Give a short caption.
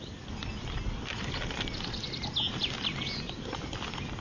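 Outdoor ambience: a steady low background hiss with birds chirping a few times.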